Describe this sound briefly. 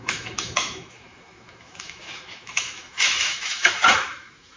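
Scattered clicks, taps and rustling from hands handling gingerbread pieces, a plastic icing bag and plastic wrappers on a tabletop.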